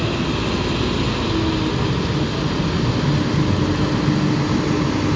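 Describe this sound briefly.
Heavy vehicles, among them a self-loading concrete mixer truck and a JCB telehandler, driving slowly past one after another with their engines running, a steady hum over street noise.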